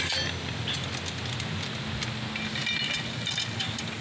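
Small metal clicks and clinks from the clamp knobs on a stainless steel lantern stand pole being worked by hand. They come in two clusters, near the start and about two and a half seconds in, over a steady low hum.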